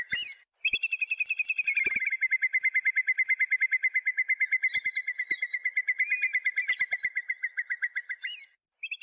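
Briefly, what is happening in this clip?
Recorded call of the gajahan, a curlew, played as a hunting lure.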